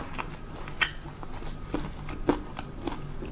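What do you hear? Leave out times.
Close-miked eating of sauce-coated fried chicken: crisp biting, crunching and wet chewing clicks throughout.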